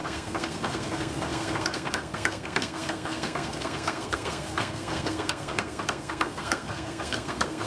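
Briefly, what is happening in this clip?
Power hammer rapidly pounding a red-hot steel block held in tongs, a fast, even run of blows, with a steady machine hum underneath.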